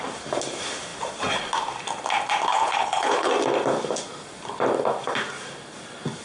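Dice rattled in a backgammon dice cup and thrown onto the board, a dense clatter of clicks in the middle of the stretch, followed by a few separate sharp clicks.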